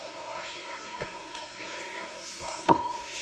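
A stainless steel drinking cup set down on a hard surface: one sharp metallic clank with a short ring about two and a half seconds in, after quieter handling noise and a faint click.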